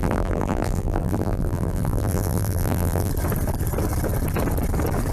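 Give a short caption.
Royal Enfield motorcycle engine running steadily at cruising speed, with wind noise on the microphone over a low, even rumble.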